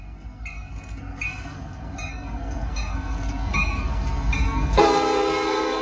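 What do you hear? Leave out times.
Kansas City Southern diesel freight locomotives passing close.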